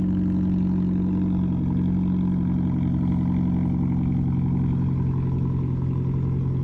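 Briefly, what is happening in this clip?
A 2006 Mazda 3's 2.3-litre four-cylinder idling steadily after a cold start, through an exhaust with the resonator and muffler deleted but both catalytic converters kept.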